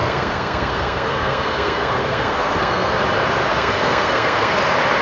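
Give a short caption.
Boeing 747-8F freighter's four GEnx-2B turbofans on final approach: a steady jet noise with a faint whine, growing slowly louder as the aircraft comes nearer.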